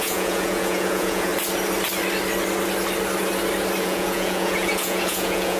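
A steady mechanical hum holding one pitch over a constant noisy background, with a few faint clicks.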